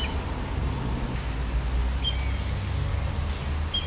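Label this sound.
bird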